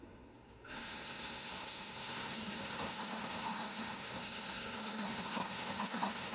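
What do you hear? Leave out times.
Motorised 3D-printed rotating cat feeder running its rotation test, a steady mechanical hiss and rattle.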